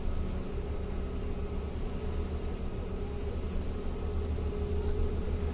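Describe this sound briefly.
Moving city bus heard from inside the passenger cabin: a steady low rumble of engine and road noise, with a faint whine that slowly rises in pitch.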